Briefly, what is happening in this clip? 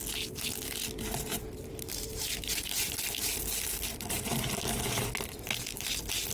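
Hands crushing and squeezing brittle dried chalk reforms: cornstarch and calcium carbonate blocks with gym chalk and bits of dried rose petals and leaves. They break into crumbs with a dense, continuous crackling crunch.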